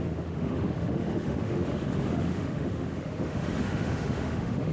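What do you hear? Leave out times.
A vehicle's engine running steadily as it drives along a road, with wind buffeting the microphone.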